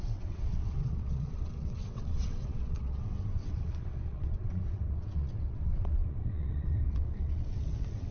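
Low, steady rumble of road and tyre noise inside a Tesla electric car's cabin as it rolls slowly. The rumble swells briefly about five and a half seconds in and again near the end.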